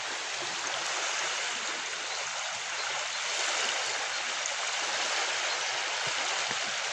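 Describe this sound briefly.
Steady rushing of flowing river water, with a couple of faint sharp clicks.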